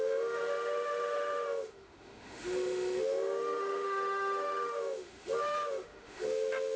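Steam locomotive whistle blown long, long, short, long: the warning signal to chase people off the track ahead. Each blast sounds several steady tones together as a chord.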